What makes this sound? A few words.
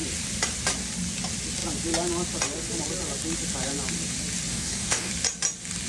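griddle spatulas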